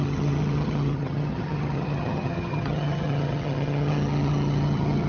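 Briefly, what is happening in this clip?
Triumph Speed Twin 900's parallel-twin engine under way, its pitch climbing again and again with short drops between as it pulls through the gears.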